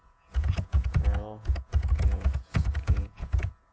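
Typing on a computer keyboard: a fast run of keystrokes that starts about half a second in and keeps going.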